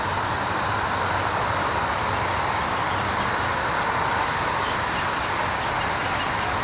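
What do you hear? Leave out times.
Outdoor evening chorus of insects: a steady high-pitched trill that runs on with short breaks.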